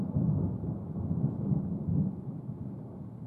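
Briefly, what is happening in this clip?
Thunder rumbling.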